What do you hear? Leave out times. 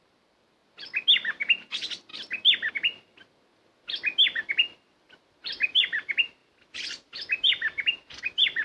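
A bulbul singing.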